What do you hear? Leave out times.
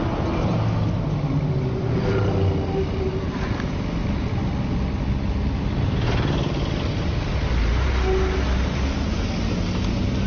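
Road traffic heard from a moving vehicle as loaded diesel tipper trucks pass close by. A continuous engine and tyre rumble runs throughout.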